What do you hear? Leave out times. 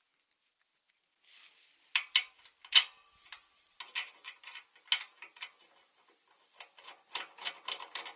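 Ratchet wrench clicking in short runs as a bolt is tightened on the shredder's steel frame, with a few sharper metal clicks and knocks between the runs.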